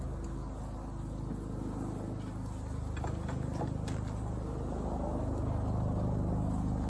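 A steady low engine hum runs throughout and grows a little louder about five and a half seconds in, with a few light clicks about two and a half to three and a half seconds in as wooden hive frames are handled.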